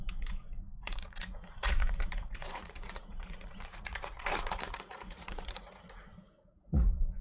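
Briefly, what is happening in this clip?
Foil Pokémon booster-pack wrapper being crinkled and torn open by hand: a rapid run of sharp crackles and rustling.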